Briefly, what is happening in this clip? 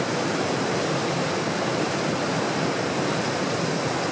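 Steady, unbroken rush of the Skookumchuck Narrows tidal rapids: a very large tide drives the current hard through the narrows, breaking it into a standing wave and whitewater.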